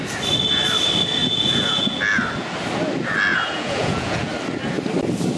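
Crows cawing several times over a steady outdoor background of wind and distant voices, with a steady high-pitched tone for about two seconds early on.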